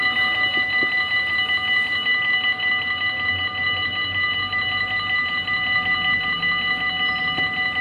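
Electric warning bells of a Dutch automatic half-barrier level crossing ringing rapidly and steadily, signalling an approaching train while the barriers come down.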